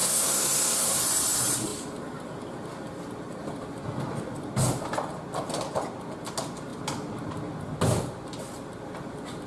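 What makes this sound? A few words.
hiss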